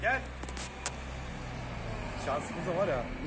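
Low rumble of a car engine on the street that fades out partway through, with brief voices and a couple of sharp clicks over it.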